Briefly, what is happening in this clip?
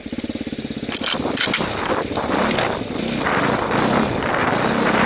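Enduro motorcycle engine running at low revs while the bike pushes through brush.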